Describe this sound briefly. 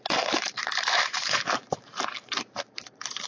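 Trading-card pack wrapper being torn open and crinkled by hand, in irregular crackling bursts with short pauses between them.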